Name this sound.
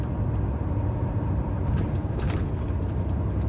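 truck engine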